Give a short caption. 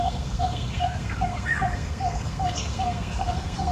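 Outdoor ambience of bird calls.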